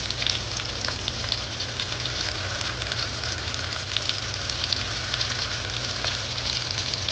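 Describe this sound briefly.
Onion, bell pepper, olive and garlic pieces sizzling steadily in hot coconut oil in a metal pot, with many small pops.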